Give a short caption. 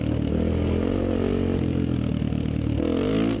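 Honda XR400R dirt bike's air-cooled single-cylinder four-stroke engine running under riding load, its revs rising and falling again and again as the rider throttles up and eases off along the trail.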